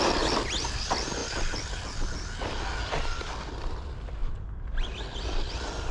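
The 3S brushless motor of a ZD Racing MT16 1/16 RC monster truck whining under throttle, rising in pitch several times as the truck speeds up, over tyre and drivetrain noise on grass. The whine briefly drops away about four and a half seconds in.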